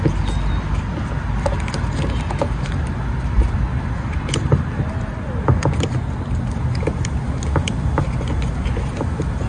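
Small scattered clicks and taps of a folding Torx key set turning a T25 screw in a car's exterior door handle, over a steady low outdoor rumble.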